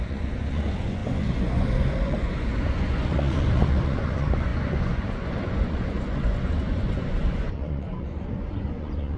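City street traffic noise: a steady rumble of passing cars and engines. The sound turns duller about seven and a half seconds in.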